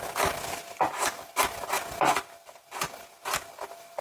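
A chef's knife dicing carrots on a plastic cutting board: irregular knocks of the blade striking the board, about two a second.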